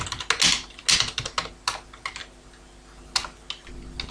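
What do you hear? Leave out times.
Computer keyboard typing.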